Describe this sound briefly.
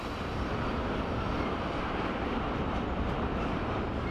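BNSF double-stack container freight train rolling past behind its diesel locomotives: a loud, steady rumble of wheels on rail with thin, high wheel squeal that comes and goes.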